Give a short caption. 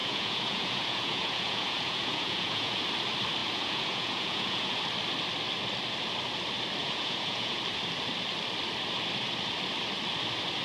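Steady rush of whitewater spilling over the rocks of a river shoal.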